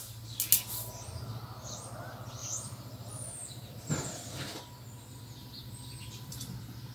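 Birds chirping in short, scattered calls over a steady low hum, with a single soft knock about three and a half seconds in.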